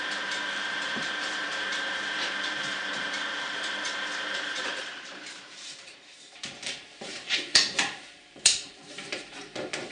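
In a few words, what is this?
film projector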